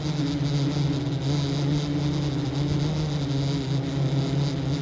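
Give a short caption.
FPV drone's electric motors and propellers buzzing steadily, heard from the onboard camera, with the pitch wavering up and down as the throttle changes.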